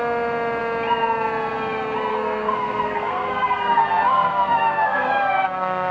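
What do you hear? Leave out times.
Fire engine sirens: one siren wails and winds slowly down in pitch throughout.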